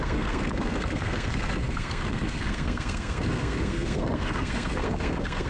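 Heavy wind rush on the microphone of a moving camera, with a constant clatter and knocking from a mountain bike running fast over rough, rooty trail.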